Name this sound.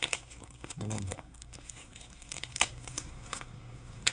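plastic wrapping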